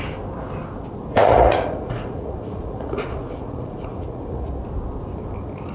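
Leather pieces handled and laid out on a cutting mat, with faint rustling and small ticks. One sharp knock about a second in, the loudest sound, rings out briefly.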